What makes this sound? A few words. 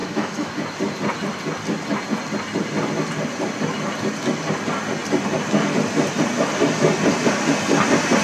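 steam locomotive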